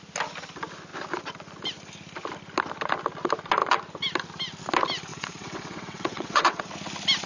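Irregular knocks, taps and scrapes of a model glider's airframe being handled and picked up, heard through a camera mounted on it, over a faint steady hum. A few short, high, falling chirps come near the end.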